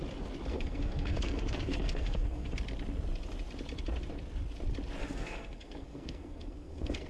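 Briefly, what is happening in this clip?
Mountain bike riding down a dirt trail: tyres rolling over dirt and rocks, with the chain and frame rattling over bumps and wind rumbling on the microphone. The tyre noise swells into hissing surges several times.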